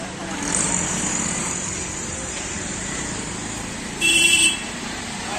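Steady street traffic of passing cars and auto-rickshaws, with one short vehicle horn honk nearly four and a half seconds in, the loudest sound.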